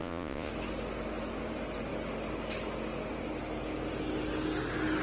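Volvo Penta TID 530 GE 4.7-litre intercooled diesel generator engine running steadily, a constant drone with a steady hum.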